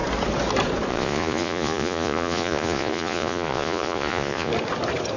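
Wooden hurdle dragged over stony, gravelly ground, rattling and scraping steadily with many small clicks and knocks.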